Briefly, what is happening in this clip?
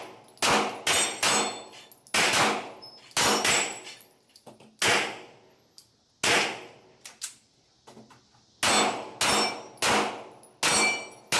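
Two pistols firing in rapid, irregular succession at a steel dueling tree, dozens of shots with the steel plates clanging as they are hit and each shot echoing.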